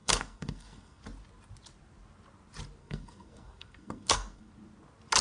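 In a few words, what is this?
slime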